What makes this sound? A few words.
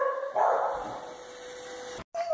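dog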